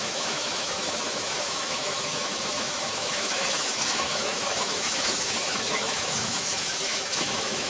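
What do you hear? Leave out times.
Prawns frying in a pan with ginger and oyster sauce, a steady sizzle.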